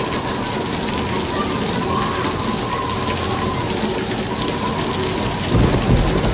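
Steady heavy rain pouring down, with a low rumble of thunder coming in about five and a half seconds in.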